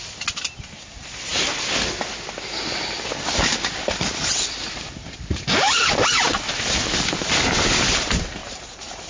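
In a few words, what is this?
shotgun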